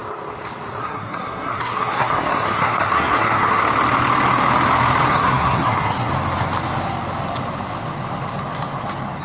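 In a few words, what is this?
truck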